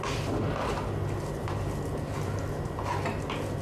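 Fingers mixing spice powder and water into a masala paste on a plastic plate: a few soft scrapes and small taps against the plate, over a low steady hum.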